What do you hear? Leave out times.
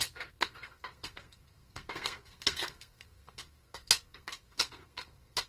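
Popcorn popping in the stainless-steel kettle of a 1950s Corn Pop-O-Mat electric popcorn maker.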